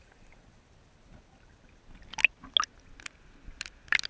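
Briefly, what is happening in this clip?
Seawater heard by a camera just below the surface.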